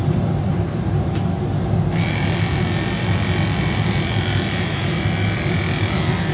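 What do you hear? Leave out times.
Electric grooming clippers with a #40 blade running with a steady hum, taking leftover ear-strip glue off a dog's ear.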